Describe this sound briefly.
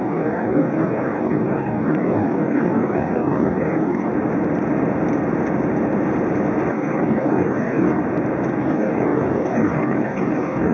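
Steady cabin noise inside an Airbus A319 climbing after takeoff: a constant low drone of the engines and rushing air, with a faint steady hum.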